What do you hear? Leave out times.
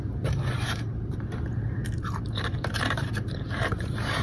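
Crunching and chewing a chip close to the mouth: a run of irregular crisp crunches, over a steady low hum.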